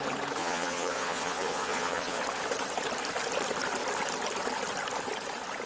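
Shallow stream running over stones: a steady rush and trickle of water that fades out near the end.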